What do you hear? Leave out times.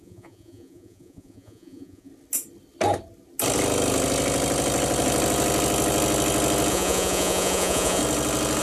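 Bean-to-cup espresso machine making a shot.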